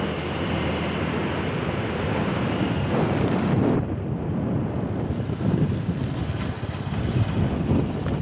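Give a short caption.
Wind rushing and buffeting over the microphone of a phone carried on a moving motorcycle, with the motorcycle running underneath. The noise is loud and steady.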